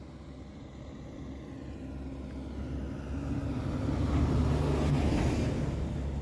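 A road vehicle passing close by: its engine hum and tyre noise grow steadily louder, peak about four to five seconds in, then begin to fade.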